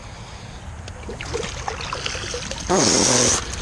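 Largemouth bass being landed from the pond onto the grassy bank: faint water and rustling sounds over a low wind rumble on the microphone. A short loud burst of noise comes about three seconds in.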